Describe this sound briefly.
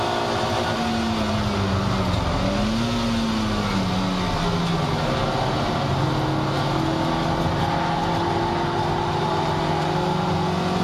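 Toyota MR2 Roadster's 1.8-litre four-cylinder engine at racing speed, heard from inside the cabin over constant wind and road noise. It holds high revs along the straights.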